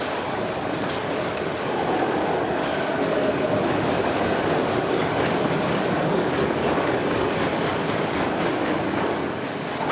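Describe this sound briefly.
Freight train of multilevel autorack cars rolling past close by: a loud, steady rumble and rattle of steel wheels on rail.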